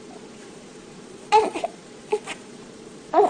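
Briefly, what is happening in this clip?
Infant crying.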